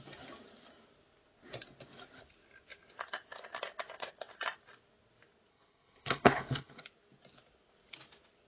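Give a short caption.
Hands handling a cosmetic cream jar and its cardboard box: scattered clicks, taps and short rustles as the jar is lifted out and its screw lid twisted off.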